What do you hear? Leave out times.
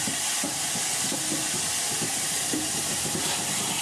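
Bulleid Battle of Britain class steam locomotive 34070 Manston and its coaches running into a station.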